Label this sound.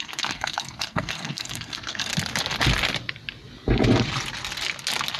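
plastic film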